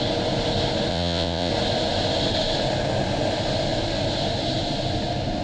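Airflow rushing over the canopy of an LS-4a sailplane in flight, growing louder toward the middle and easing off, with a steady tone that slowly rises in pitch.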